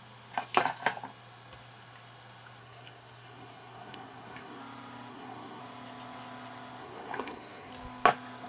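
A few sharp clicks from handling a powered drive-bay front panel, then a small computer cooling fan starting up: its motor hum rises in pitch and settles into a steady whine. Two more clicks follow near the end, the second the loudest.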